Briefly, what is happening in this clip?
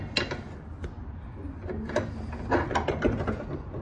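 Motorcycle wheel axle and parts being handled and fitted by hand.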